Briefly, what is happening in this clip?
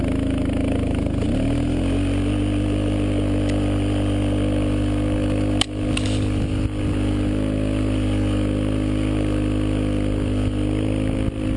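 Engine of the tow vehicle pulling a sled on a rope, heard close from a camera mounted on the machine, running steadily at trail speed with a low rumble.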